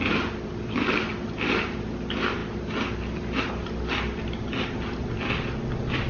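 Crunchy Oreo sandwich cookie being chewed close to the microphone: a steady run of dry crunches, about two a second.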